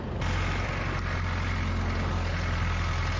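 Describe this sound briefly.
Mobile recovery crane's diesel engine running steadily with a low drone that shifts in pitch now and then as it works the lift.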